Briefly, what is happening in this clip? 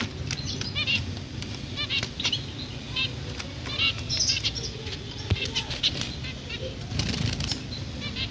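Caged zebra finches calling with short, high chirps in quick runs of a few notes, over the fluttering of wings as the birds flit about.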